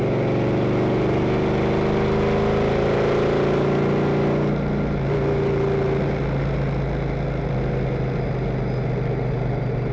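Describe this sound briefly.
Race car engine running hard at high revs, heard from inside the car and very loud.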